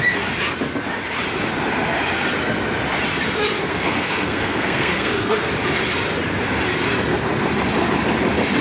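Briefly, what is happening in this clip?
BNSF coal train's hopper cars rolling past close by, steel wheels clicking steadily over rail joints.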